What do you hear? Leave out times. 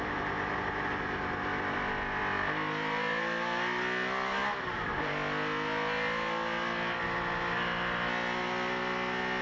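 Porsche 911 RSR's flat-six racing engine heard from inside the car at full race pace, its note climbing through each gear and dropping sharply at the gear changes, with a few lifts and dips in pitch when braking for corners.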